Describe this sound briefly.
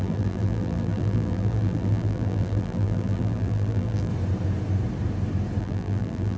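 Low, steady rumble of a Tri-Rail commuter train passing over the crossing, slowly fading as it moves away.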